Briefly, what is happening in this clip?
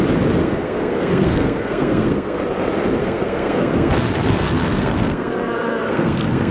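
Wind rushing over an RC flying wing's onboard camera microphone in fast flight.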